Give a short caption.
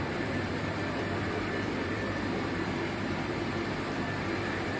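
Woollen carding and spinning machinery in a carpet-yarn mill running steadily: a dense, even mechanical noise with a low hum and a faint thin high whine.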